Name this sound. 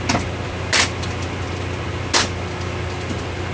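clicks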